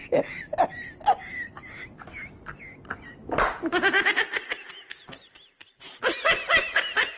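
People laughing in quick repeated bursts. A louder, higher-pitched run of laughter breaks out about three seconds in and again near the end.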